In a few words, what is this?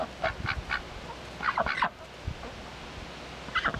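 poultry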